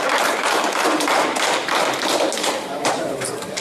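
Spectators clapping and calling out, the applause thinning and dying away over a few seconds.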